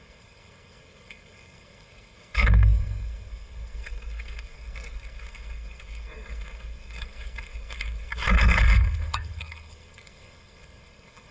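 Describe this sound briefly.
Low, muffled rumbling against a GoPro's waterproof case, with sharp knocks.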